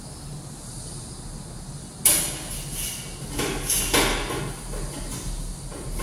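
Metal window frame and grille being pushed and handled by hand. There is a sharp knock with a short ring about one and a half seconds in, then a string of smaller knocks and rattles.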